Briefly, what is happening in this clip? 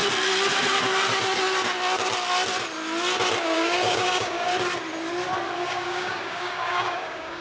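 Drift car at high revs, the engine note wavering up and down while the tyres squeal and skid.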